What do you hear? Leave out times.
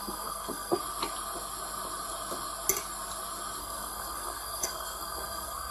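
A fork pressing and stirring eggplant in beaten egg on a plate, with a few light clicks of the fork against the plate over a faint steady background.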